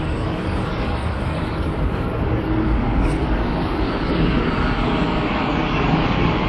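Jet aircraft engines running on the airfield, heard as a steady low noise that grows a little louder about halfway through.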